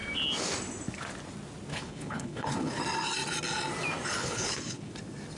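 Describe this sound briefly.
A spoon stirring chili in a Dutch oven.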